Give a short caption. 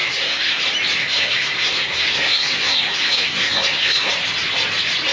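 Dense, steady chorus of many birds chirping and calling at a nesting rookery.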